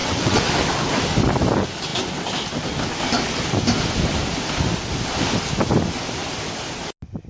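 Storm wind gusting hard and buffeting the microphone, with heavy rain and sea noise and a few sharp knocks as white plastic terrace chairs are blown over. It cuts off suddenly near the end.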